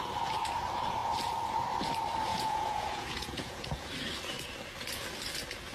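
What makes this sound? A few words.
wail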